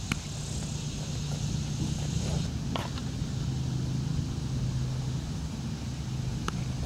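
Steady low hum of a running engine, with three brief sharp clicks spread across it.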